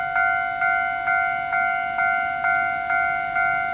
Changlin Rd., Douliu City - Next to the railway crossing
Next to the railway crossing, The train passes by, Traffic sound
Zoom H2n MS+XY